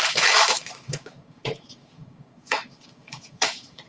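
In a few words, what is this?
card pack wrapper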